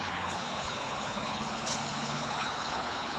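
Road traffic on a multi-lane road: a steady wash of tyre and engine noise from passing cars, with one vehicle's engine hum standing out for about a second near the middle.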